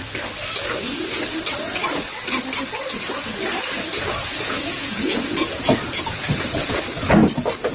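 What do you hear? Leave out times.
Food sizzling in a frying pan while being stirred, with a spatula clicking and scraping against the pan throughout.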